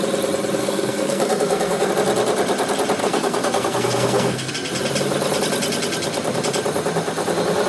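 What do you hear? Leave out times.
Metal lathe turning a steel trunnion bushing with a cutting tool against it: a steady machine hum with the scraping of the cut, and pitched tones that drift up and down now and then.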